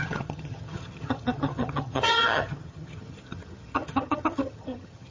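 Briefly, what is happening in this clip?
Chickens clucking with quick, rapid calls.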